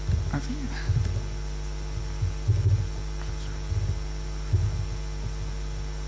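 Steady electrical hum through the PA, with irregular low thuds from keystrokes on a laptop on the lectern picked up by the microphone.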